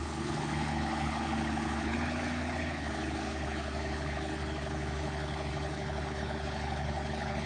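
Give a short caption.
Diesel engine of heavy road-building machinery running steadily.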